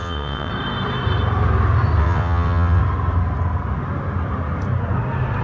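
Passing road traffic: a low rumble under a broad hiss that swells about a second in and eases slightly near the end.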